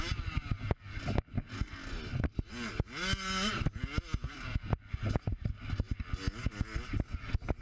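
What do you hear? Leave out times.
Motocross bike engine heard from on board, revving hard and easing off again and again, its pitch climbing through each gear and dropping at the shifts. Many short knocks and rattles from the rough track run over it.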